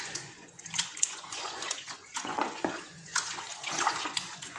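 A hand mixing and kneading wet teff batter in a plastic bowl, making irregular wet slaps and sloshing.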